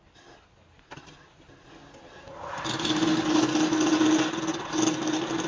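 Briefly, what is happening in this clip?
Wood lathe spinning a wooden tool handle while a hand-held turning chisel cuts into it: a steady hum with a loud hiss of shavings coming off.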